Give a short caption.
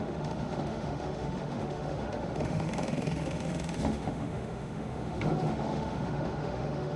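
Benchtop drill press motor running steadily while a twist bit drills holes through a wooden board.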